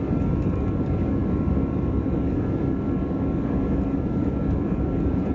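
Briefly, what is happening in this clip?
Steady jet engine and airflow noise heard from inside the cabin of an Airbus A320 in flight after takeoff. It is a broad, even rumble with a low hum and a few faint, steady whining tones above it.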